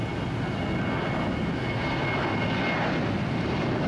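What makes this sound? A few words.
jet airliner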